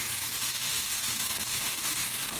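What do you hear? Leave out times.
Raw ground beef sizzling and frying in hot bacon grease in a stainless steel pot as it is broken up by hand and dropped in. It is a steady hiss.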